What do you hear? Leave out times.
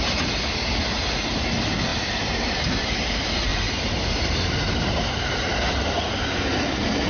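Long container freight train passing at speed: a steady rumble with wheels clacking over the rail joints.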